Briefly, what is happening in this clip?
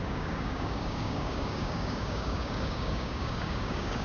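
City road traffic on wet pavement: car and motorcycle engines running and passing, over a steady low rumble.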